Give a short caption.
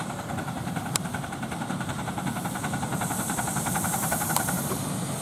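Miniature steam locomotive 'Silver Jubilee' drawing passenger carriages as it approaches and passes, with a rapid even beat, growing louder toward the pass. A steam hiss joins as it draws level, and there are a few sharp clicks.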